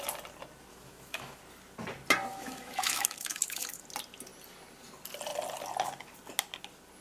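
Cooked kidney beans and their cooking liquid scooped from a pot and poured through a canning funnel into a glass pint jar, in a few separate pours with splashing and sloshing. Sharp knocks and clinks of the scoop come about two seconds in.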